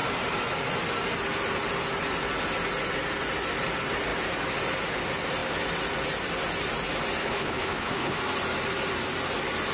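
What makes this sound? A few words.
diesel engine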